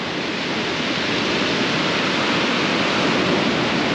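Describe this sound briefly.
Sea surf washing onto a rocky shore.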